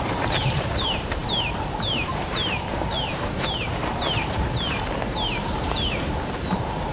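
An animal calling: a series of about a dozen short, high whistles, each falling in pitch, repeated evenly about twice a second and stopping about a second before the end.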